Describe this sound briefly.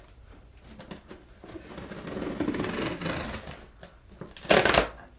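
A shipping package being opened by hand: cardboard and packing material scraping and rustling.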